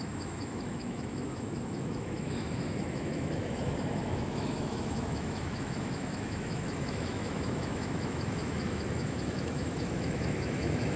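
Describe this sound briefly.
Outdoor ambience: a steady low rumble.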